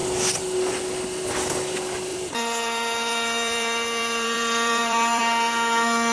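Makita trim router running and routing out the inside of a round wooden frame, a rough chip-cutting noise over a steady motor tone. About two and a half seconds in, the cutting noise drops away abruptly, leaving a steady, even whine.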